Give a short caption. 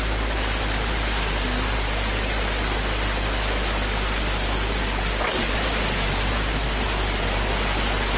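Muddy stream water rushing steadily through a breached beaver dam, over the low, steady running of an excavator's engine.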